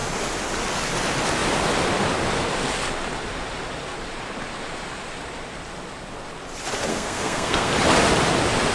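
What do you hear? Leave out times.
Sea waves breaking and washing against a rocky shore.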